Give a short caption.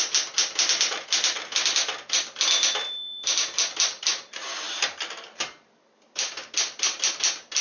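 1967 Smith-Corona Super Sterling manual portable typewriter being typed on: rapid keystrokes clacking against the platen, with a few brief pauses.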